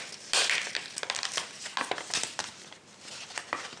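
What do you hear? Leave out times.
Food packet's paper outer bag and clear plastic inner pouch crinkling and rustling in irregular bursts as the packet is opened and the pouch pulled out.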